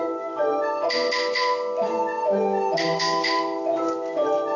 Ein musikalischer Abend der Schüler der Blücherschule Wiesbaden.
Wiesbaden, Germany